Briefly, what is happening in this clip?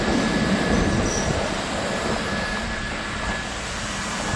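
Kintetsu 12410-series limited express electric train pulling away from the platform, running slowly with a low rumble.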